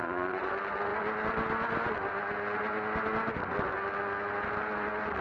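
Superstock BMW racing motorcycle's engine heard from an onboard camera at racing speed: a steady high engine note that climbs gently, with two brief breaks about one and a half and three and a half seconds in, under a rush of wind on the microphone.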